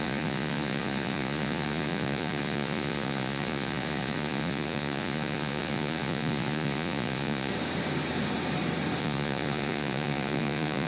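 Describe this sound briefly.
Steady drone of aircraft engines heard from inside the cabin: an unchanging hum with a faint high whine.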